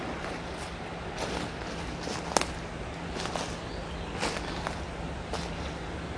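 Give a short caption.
Footsteps over the forest floor off-trail, dry twigs and leaf litter crunching and snapping at irregular intervals.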